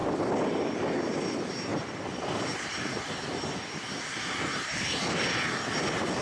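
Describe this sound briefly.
Aircraft engines running loudly at close range: a deep rumble with a high whine that rises slightly.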